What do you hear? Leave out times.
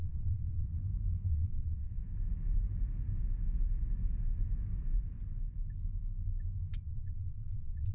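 Car being driven on the road, heard from inside the cabin: a steady low rumble of road and engine noise.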